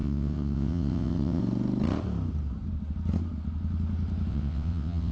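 Royal Enfield Interceptor 650 parallel twin, bored out to 865 cc, running loud through an Atom full-system exhaust as the bike rolls at low speed. The engine note rises slowly, then drops sharply about two seconds in, with a sharp crack at that moment and another about a second later.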